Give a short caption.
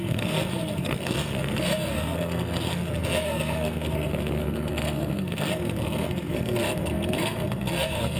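Sport quad's two-stroke engine heard up close while riding.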